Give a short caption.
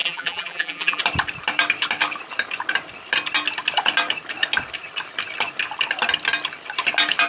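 Metal spoon stirring fast in a stainless steel saucepan of thick sauce, scraping and clinking against the pot's bottom and sides in quick strokes.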